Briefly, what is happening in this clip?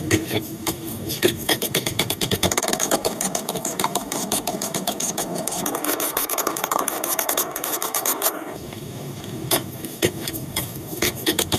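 Steel palette knife working thick wet paint on a hard surface: a dense run of quick, sharp clicks and taps as the blade presses, scrapes and lifts the paint, coming in stretches with quieter gaps between them.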